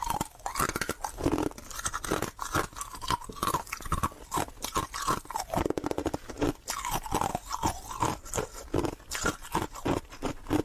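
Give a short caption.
Frost-covered bullet ice (hollow cylindrical ice-maker cubes) being bitten and chewed: a rapid, continuous stream of sharp cracks and crunches.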